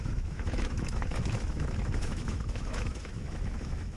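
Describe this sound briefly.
Mountain bike riding fast down a dirt trail, heard through an action camera's microphone: heavy wind buffeting with tyre noise on dirt and constant clattering from the bike.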